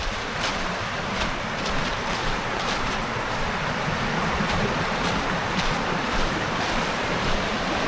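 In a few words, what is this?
stream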